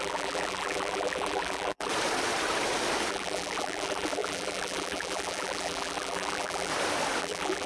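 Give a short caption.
Steady rush of a shallow river flowing over stones.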